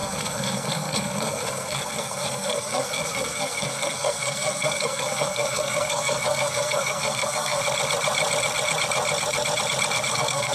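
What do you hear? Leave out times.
LEGO Power Functions electric motor switched on and running steadily, spinning the rubber-tyred wheels against the turning disc of a LEGO Technic disc CVT: a steady whirring whine with a fast buzzy rattle from the plastic gearing.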